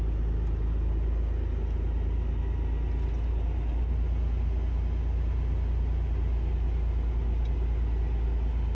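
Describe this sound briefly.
Tractor-trailer's diesel engine and road noise heard from inside the cab while driving: a loud, steady low rumble.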